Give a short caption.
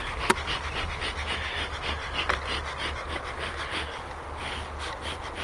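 Wooden beehive boxes and frames being handled: scattered clicks and scrapes.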